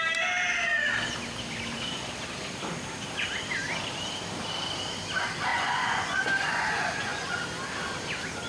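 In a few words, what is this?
rooster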